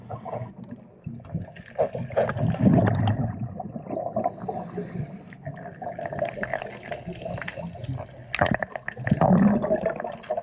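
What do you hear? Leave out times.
Scuba diver breathing underwater.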